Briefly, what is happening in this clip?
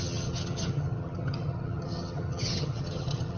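Vegetable peeler scraping thin strips off a white asparagus stalk.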